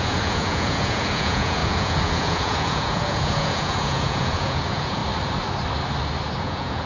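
Steady traffic noise from cars and trucks passing on a multi-lane freeway below: a constant wash of tyre and engine sound.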